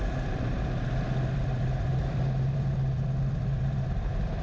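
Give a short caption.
Harley-Davidson Dyna Low Rider's air-cooled V-twin running under way on a track, heard from on board the motorcycle. The engine note shifts up and down in steps as the throttle and speed change.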